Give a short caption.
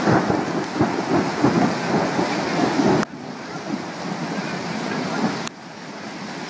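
Flooded river's muddy water rushing past in a steady roar.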